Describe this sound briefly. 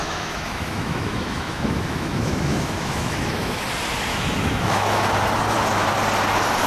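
Wind buffeting the microphone of a GoPro action camera carried on a moving mountain bike, mixed with road and traffic noise.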